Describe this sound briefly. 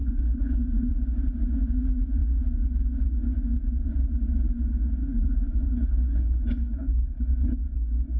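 Vehicle driving along a sand track: steady engine and road rumble.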